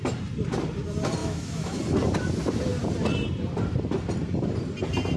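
Passenger train carriage wheels running over rail joints and points with a steady rumble and an irregular clickety-clack of sharp clacks. Two brief high-pitched squeals come in, about three seconds in and again near the end.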